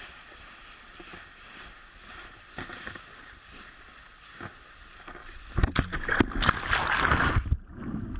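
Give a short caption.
Sea water splashing and rushing around an action camera as a stand-up paddle surfer rides and falls in shallow surf, in irregular loud bursts.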